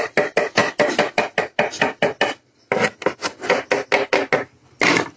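Rapid knocking on a motorcycle's hard plastic headlight visor at its glue-repaired mounting lug, about six knocks a second in two runs with a short pause between, then one louder knock near the end.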